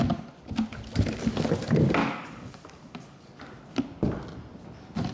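Large cardboard shipping carton being handled and lifted: irregular knocks and thuds of the cardboard, with a longer scraping rustle about one and a half seconds in.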